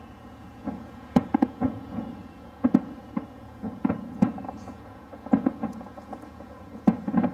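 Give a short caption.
Fireworks display.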